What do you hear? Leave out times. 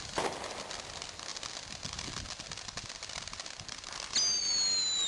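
Ground fountain fireworks hissing and crackling as they spray sparks.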